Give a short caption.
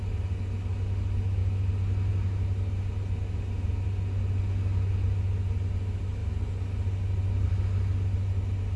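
Steady low machinery rumble and hum, even and unchanging throughout, strongest in a deep hum.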